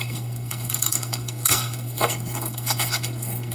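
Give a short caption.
Scattered sharp clicks and taps of a spice container being handled and opened.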